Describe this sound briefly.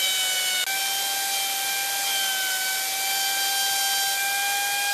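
Electric plunge router running with a high, steady whine as its bit cuts into old, weathered wood. The pitch sags briefly each time the bit takes a heavier bite.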